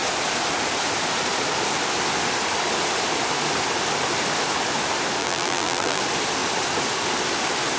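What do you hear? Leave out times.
Small stream rushing and splashing over boulders in little cascades, a steady rush of water.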